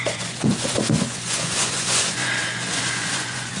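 Plastic shopping bag rustling and crinkling as items are pulled out of it, with a few light handling knocks, the loudest about half a second in.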